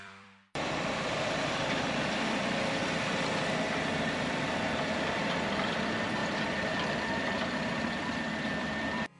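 A heavy farm vehicle's engine running steadily, with a faint steady whine over it. It cuts in abruptly just under a second in and cuts off shortly before the end.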